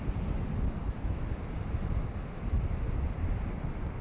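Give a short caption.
Ocean surf breaking on a sandy beach, a steady wash of hiss, with wind buffeting the microphone as a heavy low rumble.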